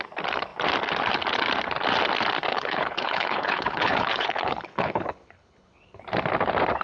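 A thin clear plastic bag crinkling and rustling as it is handled and shaken. There are two stretches, a long one and then a shorter one after a brief pause about five and a half seconds in.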